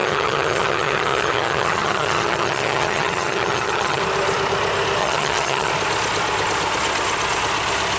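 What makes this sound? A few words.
tractor engine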